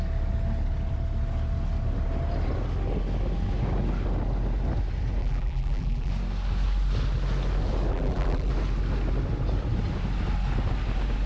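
Boat engine running steadily while under way, with heavy wind noise buffeting the microphone.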